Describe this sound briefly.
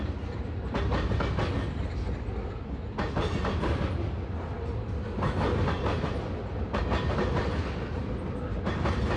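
Railroad train rolling past, its wheels clacking over rail joints in a steady repeating rhythm over a heavy low rumble.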